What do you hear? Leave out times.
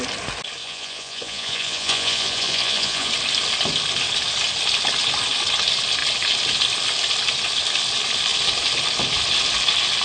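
Masala-coated fish pieces frying in hot oil in a pan.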